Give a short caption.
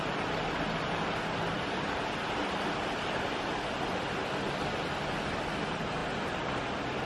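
Heavy downpour falling on a wet street and rooftops: a steady, dense hiss of rain.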